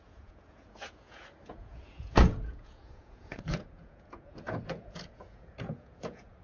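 Mitsubishi Lancer Evolution VII car door shut with a single solid thud about two seconds in, followed by several lighter clicks and knocks.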